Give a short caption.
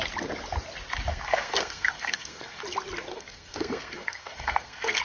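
Paddling a Sea Eagle inflatable kayak: paddle blades dipping and water trickling and dripping off them.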